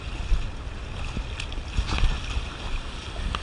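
Shallow sea water splashing and lapping, with wind rumbling on the microphone; a few short sharp splashes, the strongest about two seconds in.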